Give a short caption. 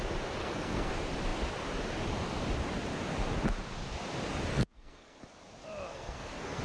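Wind buffeting the microphone over the steady rush of a whitewater river below.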